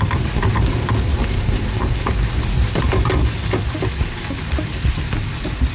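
Sliced onions frying softly in oil and butter in a nonstick pan, stirred with a silicone spatula that makes scattered short scrapes and taps, the loudest about two and a half seconds in.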